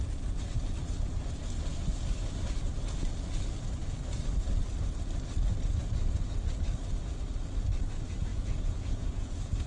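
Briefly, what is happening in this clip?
A spoon stirring and scraping a thick etouffee base in a pot, with quick scratchy scrapes against the bottom, over a steady low rumble.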